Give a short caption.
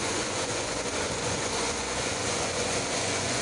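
Electric high-pressure washer's motor and pump running steadily.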